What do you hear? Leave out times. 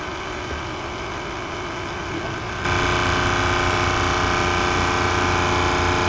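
Electric hydraulic power pack driving a portable track press as it pushes a pin into a dozer's track chain.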